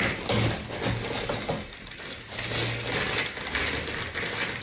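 Packaging crinkling and rustling as items are handled during unboxing, with a few light knocks in the first second.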